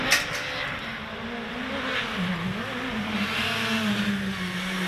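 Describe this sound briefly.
Rally car engine revving hard through the gears, its pitch climbing and dropping again and again as the car accelerates and brakes around the stage, with a couple of sharp cracks along the way.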